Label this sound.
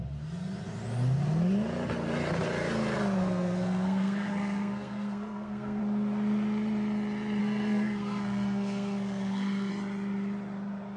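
diesel truck engine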